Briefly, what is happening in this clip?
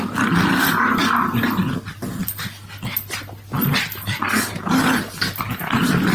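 Small dogs, Yorkshire terriers and a Maltese, growling while they play-fight. The growls come in short repeated bursts.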